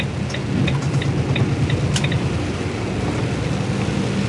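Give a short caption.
HGV lorry driving on a wet road in heavy rain, heard from inside the cab: a steady engine drone under rain and road noise.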